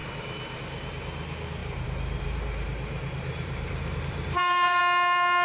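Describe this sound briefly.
SU46 diesel locomotive approaching with a passenger train, its engine rumble and wheel noise growing steadily louder.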